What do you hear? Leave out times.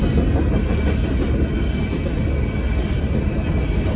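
A train of empty freight gondola cars rolling past close by: steel wheels running steadily over the rails.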